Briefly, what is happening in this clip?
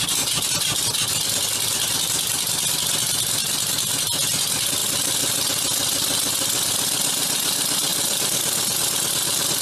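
A homemade three-cylinder compressed-air engine running on shop air. It gives a loud, steady hiss of exhausting air made of very rapid, even pulses.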